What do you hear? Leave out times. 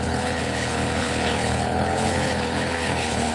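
Backpack brush cutter's small petrol engine running steadily at high speed as its cutting head slashes through weeds and grass, the engine note wavering slightly with each sweep.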